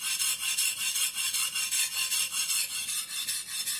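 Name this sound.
knife sharpening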